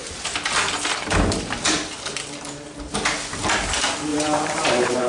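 A few sharp clicks and knocks, then a man's voice singing or humming held notes in the second half.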